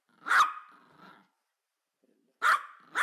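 Yorkshire Terrier yapping: a sharp yap about half a second in, then a pause, then two quick yaps near the end.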